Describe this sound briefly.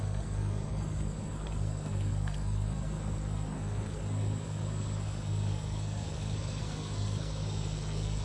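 Outdoor background.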